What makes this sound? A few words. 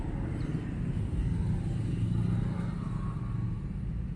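road traffic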